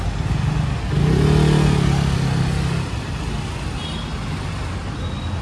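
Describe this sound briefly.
KTM motorcycle engine running under way.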